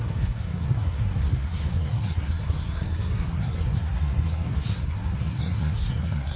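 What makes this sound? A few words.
bird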